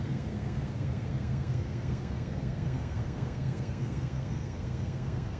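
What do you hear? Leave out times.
Steady flight-deck noise of an Airbus A319 on final approach: rushing air and engine hum.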